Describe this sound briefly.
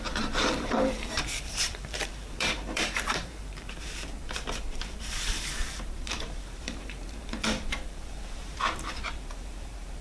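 Plastic CD jewel case being handled and opened on a table: a series of sharp plastic clicks and snaps, with rubbing and sliding of plastic and paper in between.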